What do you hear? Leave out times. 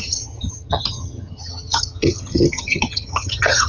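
French bulldog chewing and eating banana slices fed from a fork: a continuous run of irregular chewing and biting clicks.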